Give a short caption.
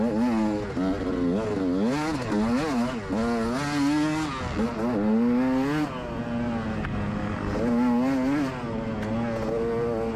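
Dirt bike engine revving hard and dropping back again and again.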